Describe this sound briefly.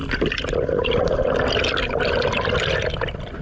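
Water gurgling and sloshing around a spearfisher's camera as he swims.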